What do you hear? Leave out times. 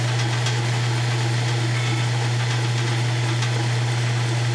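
A 1986 Kenmore 60 Series direct-drive washer's motor and transmission running through the spin cycle, with a steady, loud low hum.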